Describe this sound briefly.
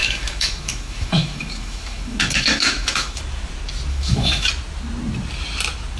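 Chunky plastic building blocks clicking and clacking as they are pressed together and set down on a tile floor: scattered sharp clicks.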